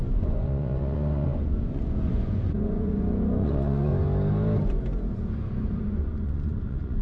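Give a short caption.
Centrifugally supercharged Ford Mustang GT 5.0 V8 accelerating hard, heard from inside the cabin.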